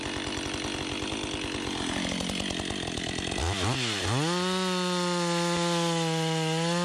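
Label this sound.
chainsaw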